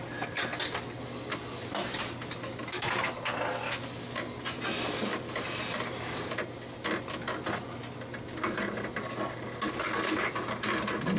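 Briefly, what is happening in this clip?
Electrical wires being handled and twisted together with lineman's pliers and capped with wire nuts: irregular small clicks, scrapes and rustles over a faint steady low hum.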